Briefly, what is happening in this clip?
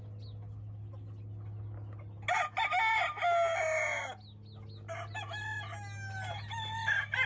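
Several gamefowl roosters crowing again and again, their crows overlapping, with clucking between, over a steady low hum.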